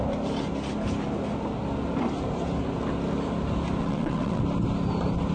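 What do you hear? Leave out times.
Rubble being cleared by hand: scattered knocks and clinks of bricks and debris over a steady low engine hum.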